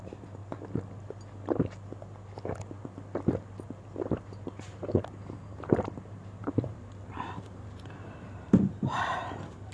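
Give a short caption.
Close-miked eating sounds: chewing, small lip and mouth clicks and the odd bite.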